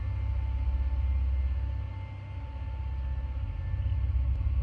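Low, steady rumble heard through a doorbell camera's microphone, with a faint hiss above it.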